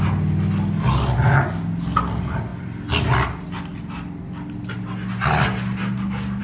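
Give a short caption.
Two Rottweilers play-fighting: heavy panting with scuffling and sharp clicks and knocks from paws, claws and jaws.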